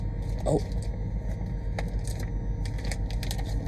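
A sealed plastic bag crinkling and clicking against a wire rack as it is pushed down into a sous vide water bath, with a brief louder rustle under a second in and scattered light clicks, over a steady low hum.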